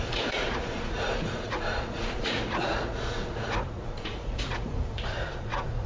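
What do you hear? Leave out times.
Scattered light knocks and clicks over a low steady hum.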